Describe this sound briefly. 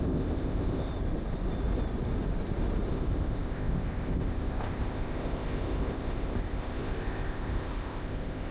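Car on the move: steady road and engine rumble, with a faint high whine that wavers in pitch.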